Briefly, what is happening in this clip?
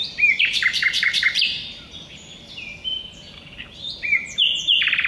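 Common nightingale singing.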